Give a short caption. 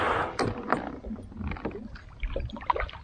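Kayak paddle dipping into lake water.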